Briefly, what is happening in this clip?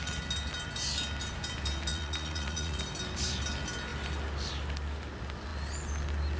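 Low, steady rumble of an approaching freight train's diesel locomotives, not yet in sight.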